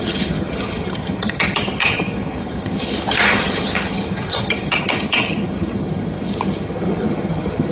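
A cat playing with a small hard toy: irregular sharp clicks and taps as the toy and claws knock against the surface, loudest near the middle and thinning out in the last few seconds, over a faint steady hum.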